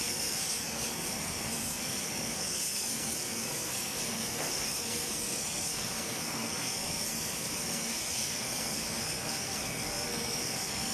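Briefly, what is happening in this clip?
Woodworking production-line machinery running steadily.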